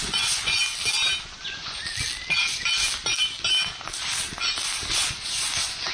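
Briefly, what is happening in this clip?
Metal spoon scraping and clinking against an iron martabak pan as fried rice is stirred and tossed, a dense run of quick scrapes and taps.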